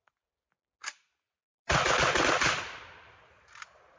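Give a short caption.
Gunfire from a Pioneer Arms Hell Pup AK-pattern pistol in 5.56. Two single shots open.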